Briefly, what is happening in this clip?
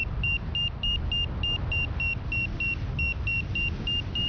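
Paragliding variometer giving its climb tone.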